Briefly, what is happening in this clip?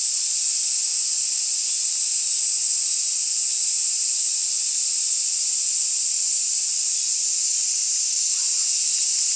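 A Kaempfer cicada (niiniizemi, Platypleura kaempferi) sings a continuous, shrill, high-pitched buzz; its pitch sags slightly.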